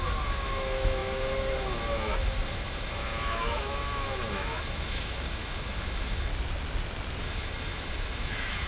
Sound effects > Animals
250910 22h43 Gergueil D104 - Brame
Subject : Stag bellowing in Gergueil. Sennheiser MKE600 with stock windcover. P48, no filter. A manfroto monopod was used. Weather : Processing : Trimmed and normalised in Audacity. Notes : Electric poles were close. So there's a slight buzz :/ Other spots we tried didn't have much activity or too much wind.